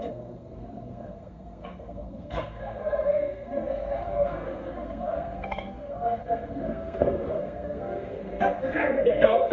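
Low, indistinct voices, with a few light clicks and knocks.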